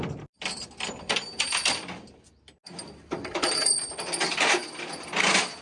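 Steel tie-down chains and a lever chain binder clinking and knocking against the trailer's metal deck, a dense run of sharp metallic clicks and rattles, as the excavator is chained down for transport. The sound breaks off abruptly twice.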